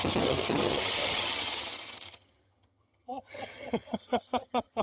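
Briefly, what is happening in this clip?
Raccoon Pro Line firework cake (blue tail to spider and red strobe) firing.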